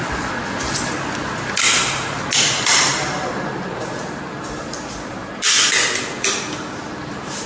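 Six sharp clacks in two groups of two and a half, about one and a half seconds in and again about five and a half seconds in, over a low steady room noise.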